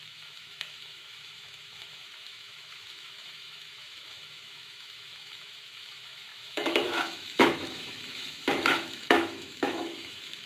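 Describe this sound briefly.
Mutton liver sizzling in oil in a non-stick frying pan.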